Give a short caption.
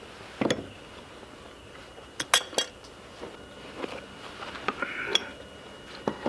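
Steel hand tools and axle hardware clinking and knocking as axles are fitted into a wooden sawmill carriage.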